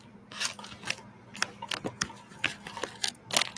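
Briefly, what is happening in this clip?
Handling noise close to the microphone.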